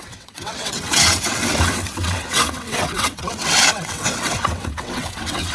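Shovels scraping and digging into loose soil on a pickup's load bed, in irregular strokes about one a second, as the earth is thrown off onto the road.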